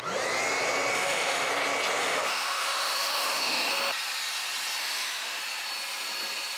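Hand-held hair dryer switched on and blowing, its motor whine rising as it spins up. The sound changes about two seconds in and winds down near the end.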